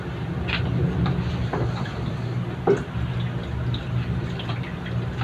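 Soup in a stainless steel pot being stirred with a wooden utensil: faint liquid sloshing and a few light clicks against the pot, the clearest about three seconds in, over a faint steady low hum.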